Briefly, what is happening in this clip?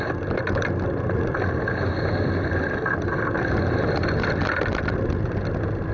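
Bicycle riding on a city road, heard from a handlebar-mounted camera.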